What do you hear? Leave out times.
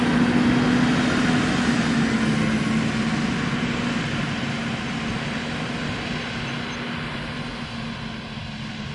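Fendt 828 Vario tractor's six-cylinder diesel engine working under load as it pulls a Horsch Terrano 5 FX cultivator through stubble.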